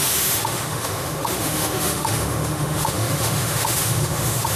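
A car's turn-signal indicator ticking evenly, about once every 0.8 seconds, over the low hum of engine and road noise inside a moving car.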